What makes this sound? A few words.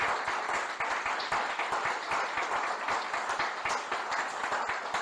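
applause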